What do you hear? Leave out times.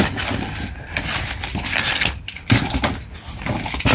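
Small boxed items and packaged goods tossed one by one into an open cardboard box: about four sharp knocks as they land, with packaging rustling between them.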